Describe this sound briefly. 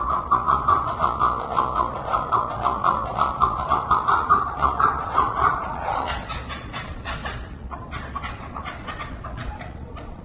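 Chukar partridge calling.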